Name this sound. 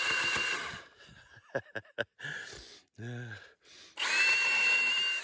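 pruning saw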